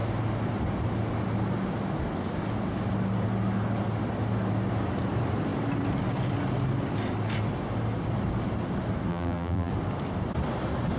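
Street traffic noise with a steady low engine hum, and a brief high squeal that ends in a click about halfway through.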